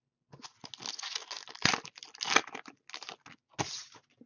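Hockey trading cards and foil pack wrappers handled on a desk: a run of irregular crinkling and scratchy rustles with sharper clicks, starting about half a second in.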